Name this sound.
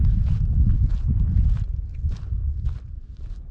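footsteps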